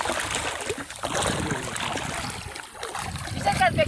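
Shallow water sloshing and splashing around the legs of people wading, with voices in the background.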